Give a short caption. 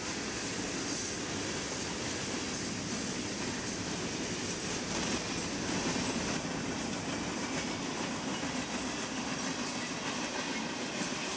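Freight train of tank cars and covered hopper cars rolling past close by: a steady, loud rolling noise of steel wheels on rail.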